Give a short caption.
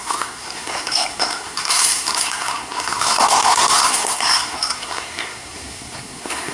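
Hands stretching and pressing glossy slime and handling small zip pouches over a glass dish: irregular sticky crackles and crinkles, with a few louder ones.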